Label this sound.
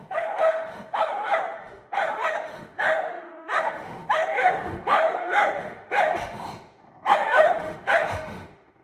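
dog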